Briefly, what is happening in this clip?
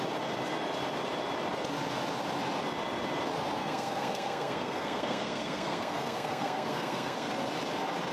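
Steady mechanical running noise of food-processing machinery, even in level throughout with a few faint steady whining tones in it.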